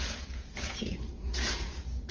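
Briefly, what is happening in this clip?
Thin plastic bag rustling and crinkling in short bursts as it is handled.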